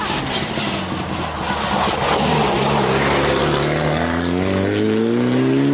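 Rally car approaching and passing through a corner at speed, its engine pulling hard, then rising steadily in pitch as it accelerates away.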